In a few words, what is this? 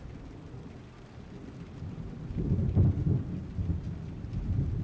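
thunderstorm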